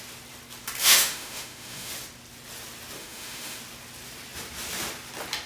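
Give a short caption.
Handling noises as a thick upholstered back cushion is moved onto a chair: irregular scuffs and bumps.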